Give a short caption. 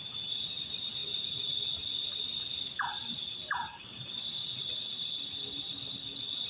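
Night insect chorus of crickets, a steady high-pitched trilling, with a few short falling chirps from some small animal scattered through it, two of them in quick pairs.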